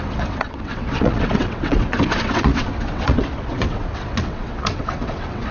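A Scottish terrier dribbling a soccer ball across wooden deck boards: irregular clicks and knocks from her claws and the ball on the planks, busiest and loudest around the middle.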